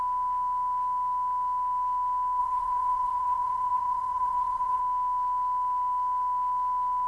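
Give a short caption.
A TV station's off-air test tone: one steady, unwavering beep sent with the colour bars.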